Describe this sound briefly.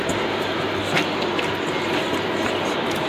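A metal spoon clinking against a stainless steel bowl a few separate times while dough is mixed, over a steady background hiss.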